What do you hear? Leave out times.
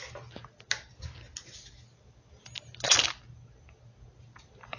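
Scattered light clicks and brief rustles of plastic colanders and a plastic cup being handled.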